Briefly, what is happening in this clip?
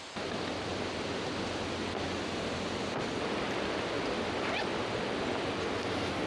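Steady rushing outdoor background noise.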